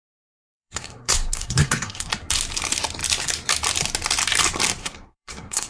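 Foil wrapper of a 2020 Topps Gypsy Queen baseball card pack being torn open and crinkled in the hands. A dense crackling starts about half a second in and lasts about four seconds, followed by a short burst of crinkling near the end.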